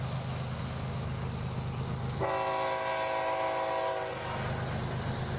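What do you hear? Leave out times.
Kansas City Southern freight train approaching: the diesel locomotive's engine drones steadily and grows louder as the train nears.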